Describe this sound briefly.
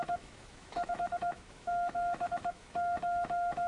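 Morse code (CW) sent by hand on a straight key at about 18 words per minute: a single steady mid-pitched tone keyed on and off in dots and dashes, over a faint hiss. It spells out a contact's signal report and location.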